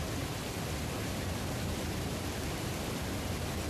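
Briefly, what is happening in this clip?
Water showering down from a rock overhang and splashing onto stone: a steady, even rain-like hiss.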